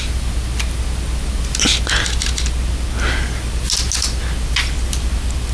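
Computer keyboard keystrokes: a few faint, scattered key clicks as a WinDBG command is typed, with a small cluster about three and a half seconds in.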